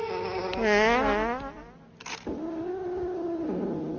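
Kittens meowing close into a handheld microphone: a wavering, falling meow about a second in, then one long drawn-out meow through the second half.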